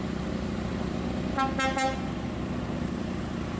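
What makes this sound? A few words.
truck engine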